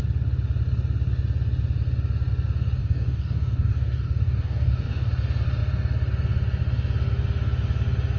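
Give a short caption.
John Deere tractor's engine running while its front loader lifts a round hay bale onto a flatbed trailer, under a heavy, steady low rumble.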